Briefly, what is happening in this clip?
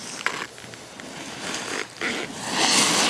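Hard-boot alpine snowboard sliding and scraping over hard-packed snow close by.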